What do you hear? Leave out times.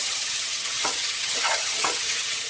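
Broken rice and chopped vegetables frying over medium heat in a nonstick pot, with a steady sizzle. A wooden spatula stirs and scrapes through them, making frequent short knocks against the pot.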